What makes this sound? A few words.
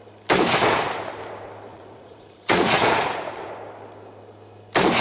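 rifle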